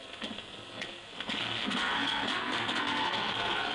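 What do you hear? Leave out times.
Enduro dirt bike engine accelerating away and riding on, its pitch rising and falling again and again as it revs up and changes speed.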